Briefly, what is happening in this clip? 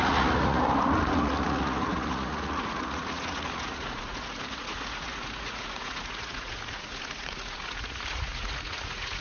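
A car passes on the wet road.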